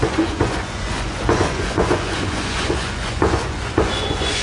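A whiteboard being wiped clean by hand: faint rubbing, with a few light knocks against the board.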